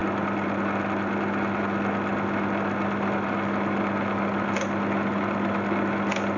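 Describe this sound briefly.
Friden Flexowriter printing out an LGP-30 computer's results: a rapid, continuous clatter of typebar strikes over a steady machine hum.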